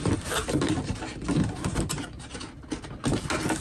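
Cardboard box insert and plastic packaging being handled: scattered light taps, scrapes and rustles, with a quieter stretch a little past the middle.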